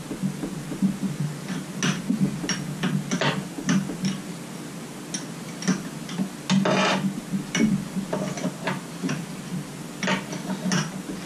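Irregular metallic clicks and taps of a hand wrench working bolts loose on an outboard engine's powerhead, with a slightly longer clatter about six and a half seconds in.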